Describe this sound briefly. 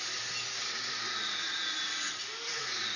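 Electric angle grinder grinding through one side of a fan motor's metal housing, its whine dipping and rising as the disc bites.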